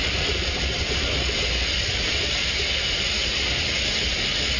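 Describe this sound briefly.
Steam locomotive venting steam low down by its wheels.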